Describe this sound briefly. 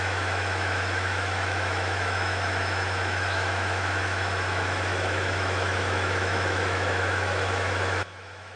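Power centrifuge running at speed, a steady low hum with an even whirring hiss, as it spins crude sunflower oil clean.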